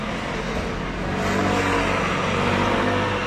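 A vehicle passing close by, its sound swelling to a peak about halfway through and then fading away.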